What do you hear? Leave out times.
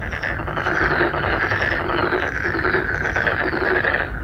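A dense chorus of animal calls.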